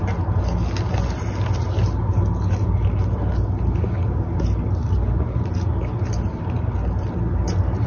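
A person chewing a mouthful of bacon cheeseburger close to the microphone, with a few small mouth clicks, over a low steady hum.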